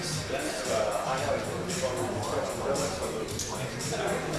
Hamburg-Altstadt, Hamburg, Tyskland - Lobby of Sofitel
Sofitel had a very special mood, when i was waiting in the lobby, so i thought why not share it.
6 March, 20:00